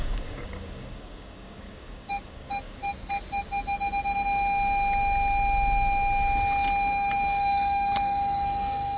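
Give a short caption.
Volkswagen Passat B6 park-distance-control warning beeping.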